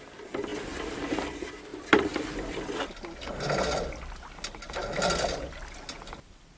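Hand-pulled cable ferry being hauled across the water: irregular scraping and sloshing noise of the cable and hull, with a sharp clack about two seconds in and two louder swells of noise later before it dies down near the end.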